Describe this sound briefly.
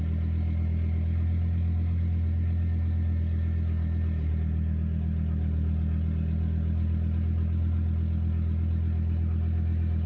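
Volvo S60 R's turbocharged 2.5-litre five-cylinder idling through a straight-piped 3-inch exhaust with a race cat and no muffler, after a cold start. The note is steady.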